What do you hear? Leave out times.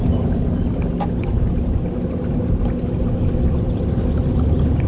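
Steady hum of an electric bow-mounted trolling motor pushing a fishing boat, with water noise around the hull and a few faint ticks.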